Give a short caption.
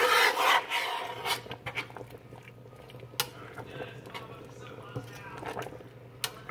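A metal spoon stirring and scraping through a pot of boiling stew peas in a stainless steel pot, with many small clinks against the pot over a steady low hum.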